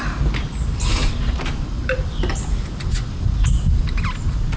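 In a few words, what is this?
ignition coil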